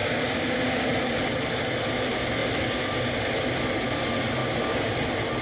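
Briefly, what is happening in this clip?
Boeing 777's twin jet engines running at low taxi power.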